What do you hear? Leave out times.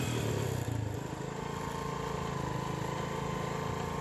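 Engine of a vehicle driving along a road, running steadily with its pitch stepping down and back up several times.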